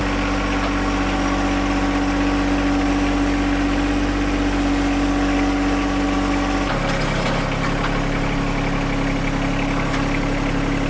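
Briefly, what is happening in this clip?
John Deere 1025R sub-compact tractor's three-cylinder diesel engine running steadily while the front loader works dirt. The sound drops away briefly.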